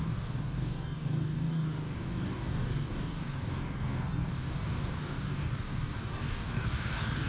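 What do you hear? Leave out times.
Street traffic: motor vehicle engines running steadily in a low hum.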